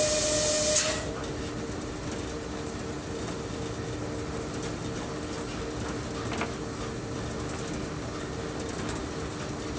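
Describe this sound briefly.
Steady running noise of an electric train heard from its cab, with a constant low hum.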